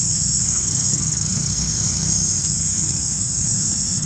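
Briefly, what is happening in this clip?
Steady high-pitched drone of insects over a low rumble.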